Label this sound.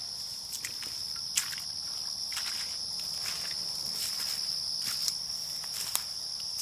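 footsteps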